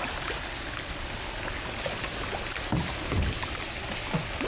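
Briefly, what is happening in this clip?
Kayak paddling on a slow river: a double-bladed paddle dipping and splashing, with water running off the blades, and several sharp knocks spaced through.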